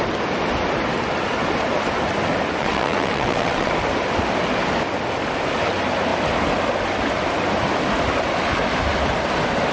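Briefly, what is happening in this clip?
Loud, steady rush of a flooded river: fast, muddy floodwater churning in standing waves and rapids.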